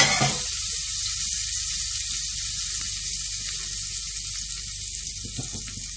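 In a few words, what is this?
frying butter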